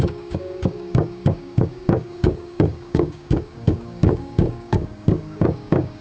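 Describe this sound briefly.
Pestle pounding in a mortar, grinding the chili sauce ingredients.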